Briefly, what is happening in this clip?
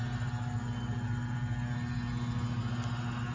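Steady low hum made of several even tones, unchanging throughout.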